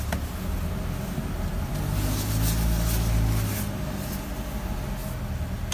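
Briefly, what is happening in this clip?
Corvette C8's V8 engine idling, heard from inside the cabin.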